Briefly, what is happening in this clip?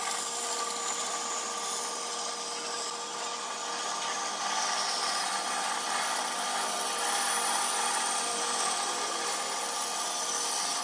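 Band saw running steadily, its blade cutting curves through a thick block of wood.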